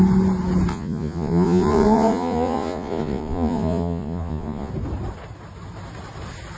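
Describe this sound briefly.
Lamborghini Huracán V10 engine accelerating hard.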